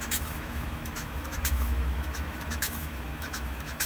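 Felt-tip dry-erase marker drawn across notebook paper in a series of short, faint scratchy strokes, several spaced a fraction of a second apart, over a low steady hum.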